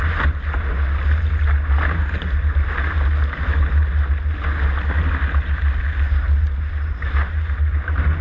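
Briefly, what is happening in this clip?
Water rushing past a sailing catamaran's hull at speed, with heavy wind buffeting on the hull-mounted microphone as a constant low rumble.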